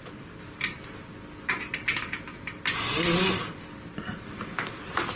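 Small servo motor and gear train of an aircraft angle-of-attack indicator briefly whirring when power is applied, with scattered mechanical clicks; the loudest burst comes about three seconds in. The motor is running because it was left connected.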